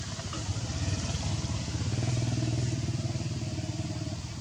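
A small engine running with a low, even pulse. It grows louder about two seconds in, then fades.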